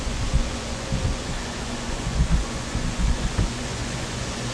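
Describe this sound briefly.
Steady background hiss with no clear source.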